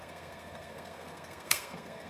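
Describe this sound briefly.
Micromark 2kW electric fan heater running: a steady motor hum with a rush of air, its loudness stepping up and down a few times.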